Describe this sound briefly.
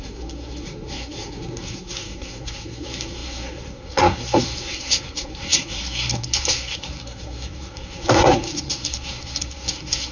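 Cast iron grill grates being handled while greased by gloved hands: soft rubbing and rustling of foil.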